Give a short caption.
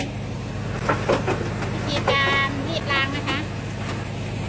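A steady low motor hum.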